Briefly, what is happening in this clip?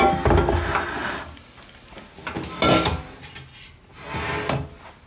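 Air fryer basket and a utensil knocking and clattering as a pizza is lifted out onto a ceramic plate.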